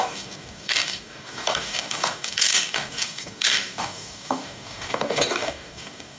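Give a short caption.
Cardboard tokens being pressed out of a board-game punchboard by hand.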